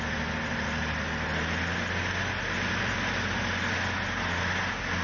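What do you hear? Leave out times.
Ural off-road truck's engine running hard under load as the truck pushes through deep mud.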